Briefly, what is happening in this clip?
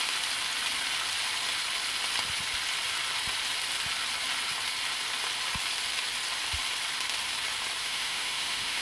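Pork rib chops and pork neck sizzling steadily in fat on a flat stovetop griddle as they sear.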